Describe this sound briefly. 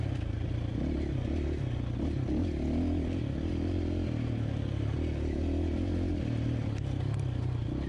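Husqvarna 501 enduro motorcycle's single-cylinder four-stroke engine running under load, its note rising and falling over and over as the throttle is opened and eased off.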